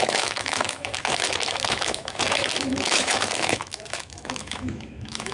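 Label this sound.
snack bag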